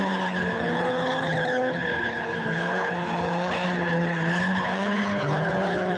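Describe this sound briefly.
Two BMW 3 Series drift cars sliding in tyre smoke. Their engines rev hard, the pitch rising and falling with the throttle, over continuous tyre squeal.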